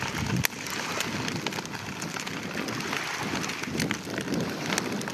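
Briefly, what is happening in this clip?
Sea urchins in their shells sizzling on a charcoal grill, a steady hiss with many small sharp crackles and pops scattered through it.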